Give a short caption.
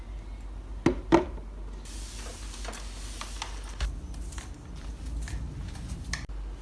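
Household tidying noises in a small room: scattered light knocks and taps of objects being handled and set down.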